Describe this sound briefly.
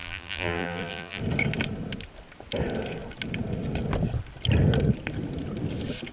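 Underwater sound of a diver's surroundings.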